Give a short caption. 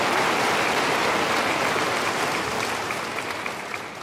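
Large crowd applauding, starting at full strength and gradually fading out.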